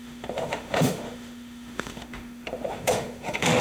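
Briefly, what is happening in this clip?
Ring magnets on a rod knocking against each other as a finger pushes the stack down and the repelling magnets spring back up. There are several sharp clacks, with a faint steady hum behind.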